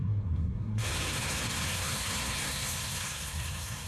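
Cordless electric ratchet running, starting suddenly about a second in and running steadily for about three seconds, as it backs out a brake caliper bracket bolt.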